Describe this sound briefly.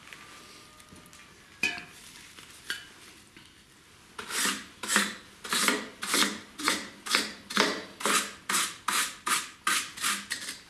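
Stiff wooden-backed brush scrubbing grass clippings off the perforated metal flywheel screen of a Honda GCV160 engine.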